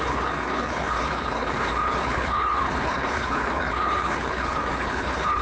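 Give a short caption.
A truck's reversing alarm beeping steadily at one pitch as a DAF tractor unit backs a 20 ft tank-container trailer, over its diesel engine running.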